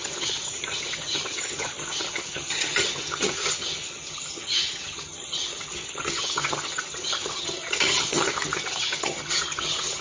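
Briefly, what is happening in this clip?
Sinigang broth simmering in a metal pot, with steady bubbling, while a ladle stirs and now and then clinks against the pot.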